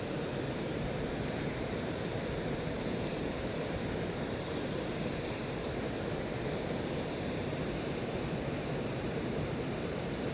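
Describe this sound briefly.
Steady rush of a small creek waterfall pouring into a plunge pool, an even, unbroken water noise.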